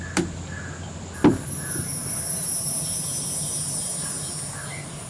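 Rural outdoor ambience: a few sharp knocks, the loudest about one and a half seconds in, then a steady high insect drone sets in and carries on over a low steady hum.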